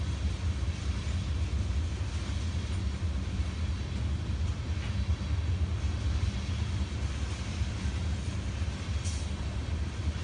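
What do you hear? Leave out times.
Loaded ethanol tank cars of a freight train rolling past: a steady low rumble of steel wheels on the rails.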